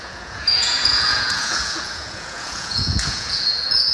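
Basketball game on court: sneakers squeaking sharply on the floor several times, with a ball thudding once about three seconds in.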